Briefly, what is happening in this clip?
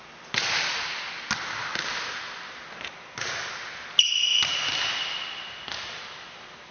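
Volleyball being struck again and again, hand hits and forearm passes, each smack ringing on in the echo of a gymnasium hall.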